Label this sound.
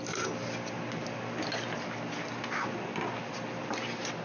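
hammer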